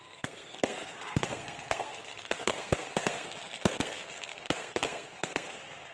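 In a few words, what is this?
firecracker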